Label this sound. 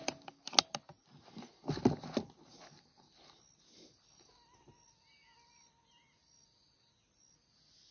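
clicks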